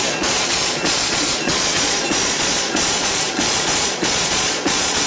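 Steam hissing from the open cylinder drain cocks of a steam tank locomotive, in a rhythmic pulsing blast of about three pulses every two seconds.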